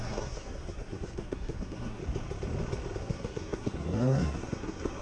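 Dirt bike engine running, with a short rising rev about four seconds in.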